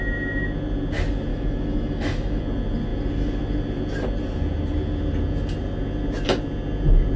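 Driver's cab of a Regio 2N (Z 57000) electric train under way: a steady low running rumble with scattered sharp clicks and knocks. A steady high tone stops about half a second in, and a low thump comes near the end.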